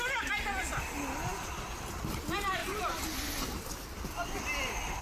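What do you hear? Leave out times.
Voices shouting and calling out across a football pitch during play, several at once and at a distance.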